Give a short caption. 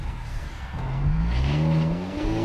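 Mazda ND Miata's four-cylinder engine through Hooker headers and an HKS exhaust, pulling hard.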